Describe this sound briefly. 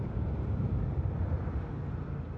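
Yamaha motor scooter running on the road, engine drone mixed with wind and road noise on the rider's camera microphone.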